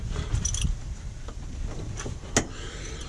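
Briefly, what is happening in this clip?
Adjustable wrench clinking and knocking on a harness mounting bolt as it is tightened, with the harness's metal buckle hardware rattling and webbing rustling.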